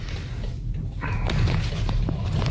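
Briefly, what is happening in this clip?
Inside a car's cabin while it is driven slowly: a steady low rumble of engine and tyres, with scattered sharp clicks.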